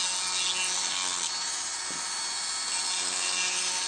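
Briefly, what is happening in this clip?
Handheld rotary tool with a pink grinding-stone bit sanding a groove into a block of light wood: a steady high motor whine over a gritty rasp of the stone against the wood.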